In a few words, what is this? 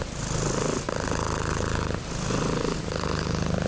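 cat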